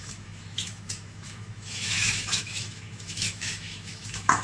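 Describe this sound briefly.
Crisp fried papri crackers being crumbled by hand into a bowl of moist chickpea and potato chaat: scattered small crackles and snaps as they break, with pieces pattering onto the mix.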